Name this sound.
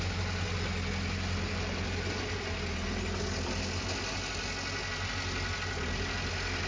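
diesel engine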